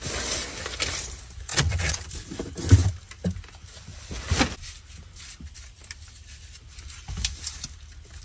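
Rustling and crinkling of paper, rags and loose debris being handled and pulled from a car's floor, in a few short scattered bursts.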